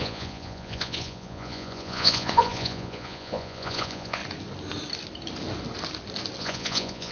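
A hand squeezing and working a soft butter, sugar and oil mixture against a glazed terracotta dish: soft squishing and rubbing with scattered small clicks, and a couple of sharper knocks about two and a half seconds in.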